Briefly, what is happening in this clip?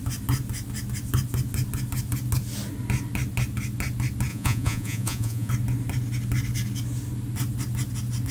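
Soft 6B graphite pencil scratching on paper in many quick, short strokes as fur is drawn, faint, over a low steady hum.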